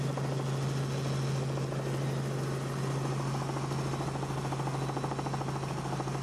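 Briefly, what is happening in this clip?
Light helicopter in flight, heard from inside the cockpit: a steady drone of engine and rotor with a constant deep hum.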